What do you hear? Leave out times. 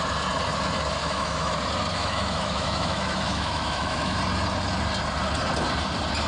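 Tracked combine harvester's engine running steadily as the machine crawls down ramps onto a barge.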